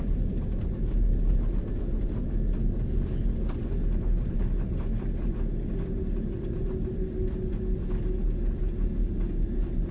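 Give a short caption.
Cabin noise of a jet airliner taxiing after landing: a steady low rumble of engines and rolling wheels.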